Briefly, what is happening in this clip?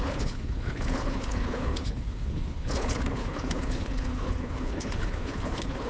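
Electric mountain bike ridden fast down a dirt and rock trail: heavy wind buffeting on the camera microphone with a constant rumble and clatter of tyres, suspension and chain over roots and rocks. A low hum runs under it and drops out briefly a few times.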